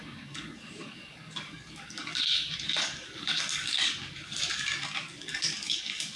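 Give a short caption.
A person chewing and making mouth noises while eating by hand, with irregular soft clicks.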